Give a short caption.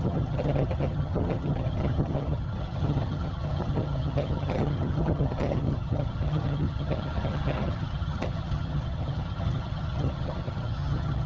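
Steady wind rushing over the microphone of an action camera riding on a moving road bike, over a low rumble from the road.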